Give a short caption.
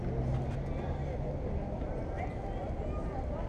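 Wind and road noise on a bicycle-mounted action camera riding through city traffic.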